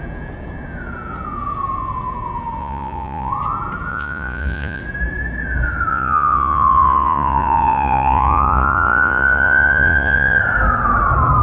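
Siren wailing, its pitch sweeping up quickly and falling slowly about every five seconds, with a second, higher siren joining about halfway through. It grows louder toward the end.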